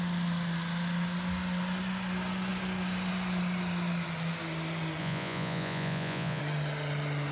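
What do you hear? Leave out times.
Pro Stock pulling tractor's modified diesel engine at full throttle hauling the weight sled.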